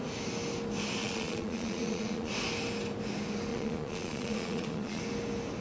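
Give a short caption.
A knife paring the skin off a green apple.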